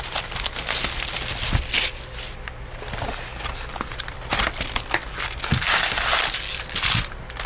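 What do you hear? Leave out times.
Plastic wrapping crinkling and tearing as a sealed box of Bowman baseball cards is opened and its wrapped packs are pulled out, with a few sharp clicks and knocks of packs against the box.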